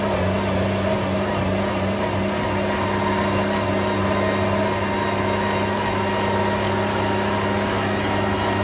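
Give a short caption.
Cat RM300 rotary mixer's diesel engine running steadily as the machine mixes lime slurry into the soil subgrade.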